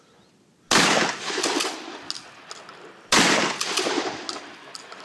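Two shotgun blasts about two and a half seconds apart, each trailing off over a second or so.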